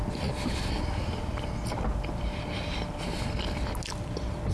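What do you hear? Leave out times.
Close-miked eating of Popeyes fried chicken and fries.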